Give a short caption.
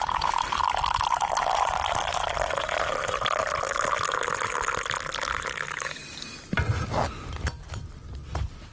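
Hot drink poured from a steel vacuum bottle into an insulated steel tumbler.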